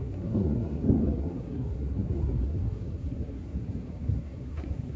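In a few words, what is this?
thunder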